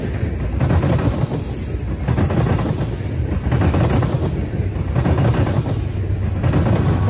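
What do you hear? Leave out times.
Freight train of tank cars and covered hoppers rolling past close by: a steady rumble of steel wheels on rail.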